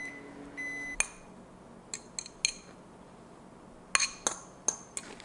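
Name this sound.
beep and dishes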